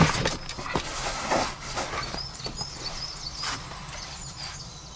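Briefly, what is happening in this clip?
Rustling fabric and knocks from a rolled-up bag with a strap and metal buckle being dragged out of a vehicle's load floor and hoisted onto a shoulder, with footsteps on leaf litter. Short bird chirps come through in the quieter middle stretch.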